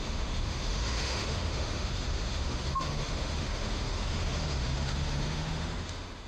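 Road traffic heard through a roadside camera's microphone: a steady low rumble of vehicle engines, with a car driving across about a second in and a short beep about two and a half seconds in. The sound fades out at the end.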